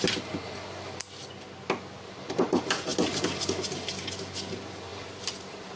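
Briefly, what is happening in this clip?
Hand tools and small metal parts clicking, tapping and scraping at irregular intervals as small screws are taken out of a cordless impact wrench with a screwdriver, over a steady low hum.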